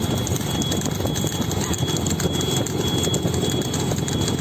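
A bullock cart going along an asphalt road: a pair of bullocks' hooves clip-clopping and the spoked wooden wheels rolling, under steady road and wind noise.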